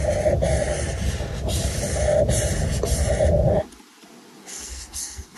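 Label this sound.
crayon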